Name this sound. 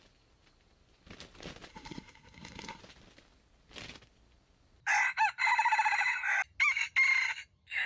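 rooster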